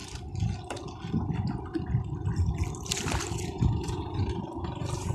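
Water splashing and dripping off a fishing net as it is hauled in hand over hand over a boat's side, in irregular rushes over a steady low rumble.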